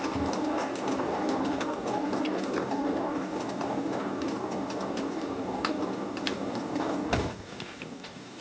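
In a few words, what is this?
canvas spinner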